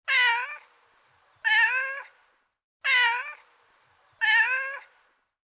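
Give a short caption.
Domestic cat meowing.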